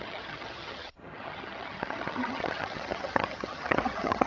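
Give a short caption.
Steady hiss of rain falling on floodwater, with scattered short taps and splashes.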